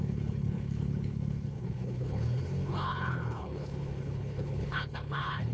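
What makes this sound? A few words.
buggy engine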